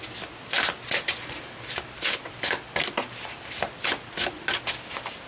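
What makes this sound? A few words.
playing cards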